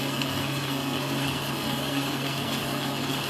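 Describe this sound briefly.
Casdon Hetty toy vacuum cleaner running, its small battery motor giving a steady, even hum that starts suddenly.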